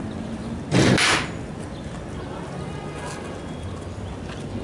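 A pair of aluminium crutches clattering down twice in quick succession about a second in, two sharp metallic clacks, the second the louder. Faint room tone otherwise.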